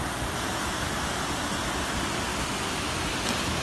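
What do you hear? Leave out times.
Steady rush of river water pouring over a concrete weir.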